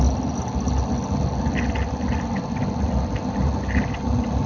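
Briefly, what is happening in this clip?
Homemade pulse motor running, its rotor spinning between pulsed coils: a steady two-note whine over a low rumble.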